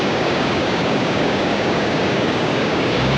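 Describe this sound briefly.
Rushing white-water mountain river: a steady, loud roar of water.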